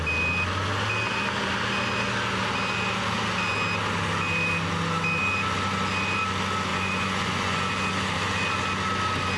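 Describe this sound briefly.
LiuGong bulldozer's diesel engine running under load, its note dropping and recovering a few times as it pushes soil, with a dump truck's reversing alarm beeping steadily over it.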